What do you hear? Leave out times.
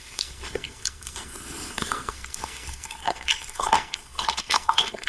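Close-miked chewing of fresh red grapes: wet crunches and mouth clicks.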